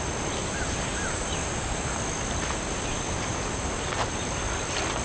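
Steady high-pitched drone of an insect chorus, with a few faint bird chirps and a couple of short clicks about four and five seconds in.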